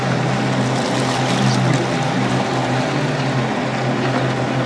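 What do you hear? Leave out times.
Water sloshing and dripping as a whole pomfret is rinsed by hand in a bowl of water, with a few sharp snips of kitchen scissors trimming its fins. A steady low hum runs underneath.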